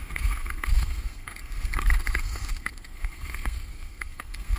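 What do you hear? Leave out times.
Skis scraping and hissing over packed, chopped-up snow through a run of turns, the hiss swelling and fading with each turn, with a couple of sharp knocks from bumps. Wind rumbles on the head-mounted camera's microphone throughout.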